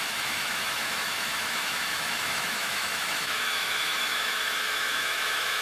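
Jigsaw running steadily while a cordless drill spins a wooden blank through a jig mounted on it, the reciprocating blade shaving the blank round into a dowel.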